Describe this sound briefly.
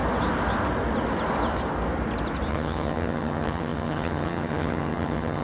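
Distant light airplane's engine droning steadily overhead, with many quick high chirps of small birds.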